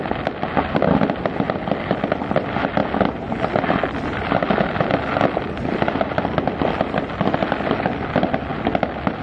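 Fireworks display crackling in a dense, rapid, continuous barrage of small pops and bangs, easing slightly near the end.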